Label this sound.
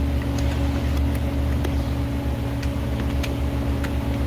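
hoof knife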